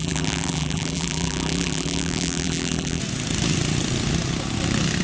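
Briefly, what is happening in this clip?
Several small lawn-tractor engines running together as the pack pulls away from a standing start and races off.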